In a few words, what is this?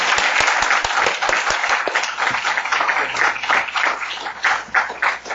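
audience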